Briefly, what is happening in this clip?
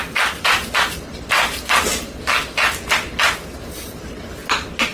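Cooking noises at a stovetop pot of beef stew.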